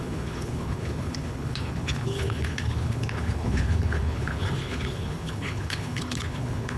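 Hard plastic toy vehicle parts clicking and knocking together as they are handled, a scattering of sharp clicks over a steady low background hum.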